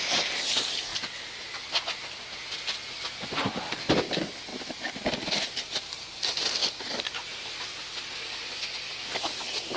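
Garden hose water spraying briefly onto a car's hood, then irregular light pattering and taps of water dripping off the wet car.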